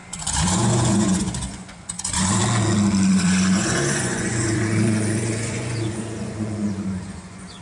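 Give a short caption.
Motor vehicle engines revving and accelerating.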